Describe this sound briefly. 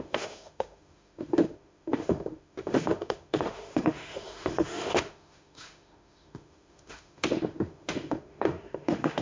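Hockey stick blade clacking against pucks on a homemade shooting pad, in quick runs of taps with quiet gaps between them and a few louder single cracks of shots.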